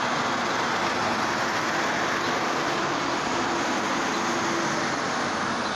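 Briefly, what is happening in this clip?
Articulated city bus driving off through a junction, its engine and tyres fading as it pulls away.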